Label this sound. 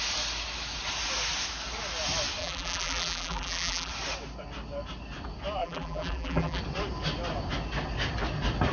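steam locomotive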